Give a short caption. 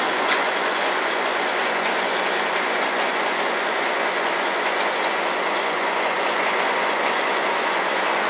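Heavy truck diesel engine idling steadily.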